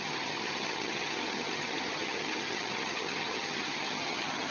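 Water rushing steadily over a small cascade in a rice-field waterway, an even, unbroken noise of falling water.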